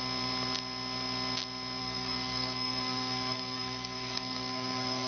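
Cessna 152's four-cylinder Lycoming engine and propeller droning steadily at climb power, heard from inside the cockpit.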